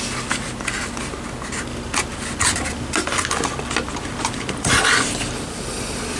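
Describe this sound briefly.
Handling noise from swapping 3.5-inch IDE hard drives on a USB-to-IDE/SATA adapter.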